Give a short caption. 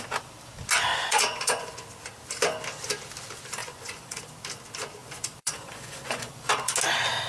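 Nut driver spinning nuts down onto the fan motor's mounting studs, clicking quickly in short bursts several times over, with pauses between nuts.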